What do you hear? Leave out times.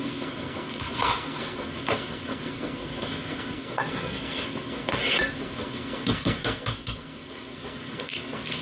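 Kitchen prep sounds: a knife chopping red bell pepper on a small wooden cutting board in sharp knocks, eggs being cracked, and a spatula working an omelet in a frying pan on an electric stove.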